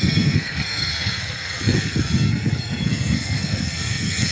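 Wind buffeting the microphone in irregular low gusts, over a faint steady high-pitched whine from the distant F-35A jets' engines on the runway.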